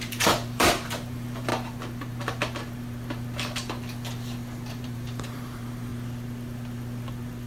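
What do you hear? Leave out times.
Clicks and knocks of a plastic VHS clamshell case being handled.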